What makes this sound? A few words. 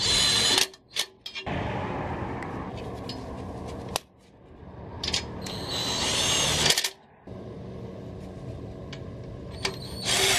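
cordless drill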